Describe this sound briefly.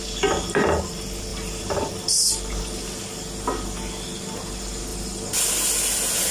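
Cooking spoon knocking and scraping in a non-stick frying pan as half-cooked chicken koftas are turned in shallow oil.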